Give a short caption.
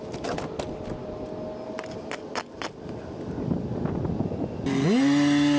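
Scattered clicks, rattles and scraping for a while.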